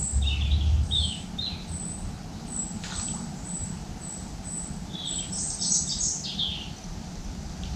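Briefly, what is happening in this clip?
Small birds calling.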